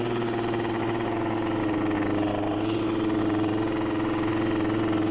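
KTM 300 two-stroke motorcycle engine running at a steady, held engine speed, its pitch rising slightly near the end.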